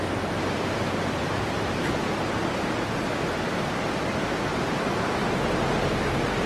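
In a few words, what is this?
stream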